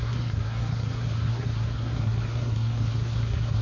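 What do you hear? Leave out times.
2009 Arctic Cat Z1 snowmobile's four-stroke three-cylinder engine idling steadily.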